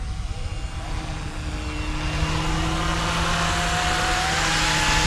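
Goosky E2 200-size scale RC helicopter flying in low and close: its motor whine and rotor noise grow steadily louder over the last few seconds, the whine dipping slightly in pitch and rising again.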